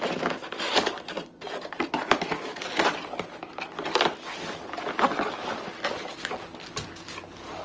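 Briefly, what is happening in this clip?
Cardboard box being opened and handled, its flaps scraping and rustling, with plastic packaging crinkling as a part is pulled out. The sound comes as uneven rustles and crackles rather than a steady noise.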